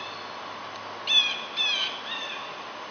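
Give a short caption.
Songbirds calling at dawn.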